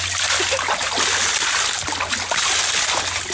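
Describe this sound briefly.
Repeated splashing of shallow river water, scooped up with a bowl and thrown against someone's legs, in a quick irregular run of splashes and sloshes.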